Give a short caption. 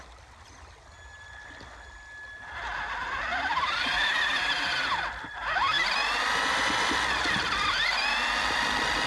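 Electric motor of a Traxxas Stampede 4x4 RC monster truck whining.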